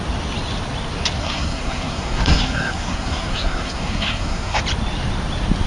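Ceremonial guards' drill on a stone plaza: one sharp click of rifle or heel about two and a half seconds in, with fainter clicks and taps before and after, over a low steady outdoor rumble.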